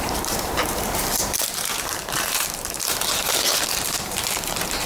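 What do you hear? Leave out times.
Clear plastic packaging being peeled and crinkled off a small cardboard watch box, with light clicks and taps as the box is handled.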